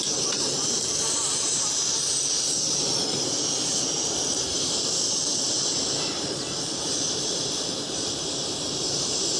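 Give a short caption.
Steady low rush and hiss of an LPG gas burner flame singeing a plucked chicken.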